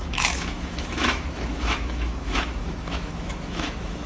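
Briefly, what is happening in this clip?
Saltine cracker crunching as it is bitten and chewed.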